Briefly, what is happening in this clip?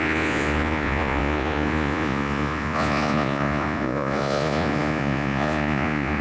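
Heavy diesel demolition machinery, an excavator and a loader, running steadily.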